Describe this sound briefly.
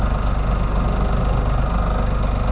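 LAZ A183D1 diesel city bus running, a steady engine drone with road noise.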